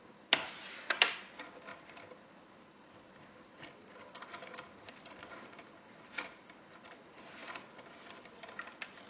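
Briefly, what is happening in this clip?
Paracord being handled and threaded on a metal jig fitted with plastic side-release buckles.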